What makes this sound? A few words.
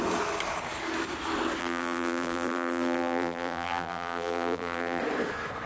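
vehicle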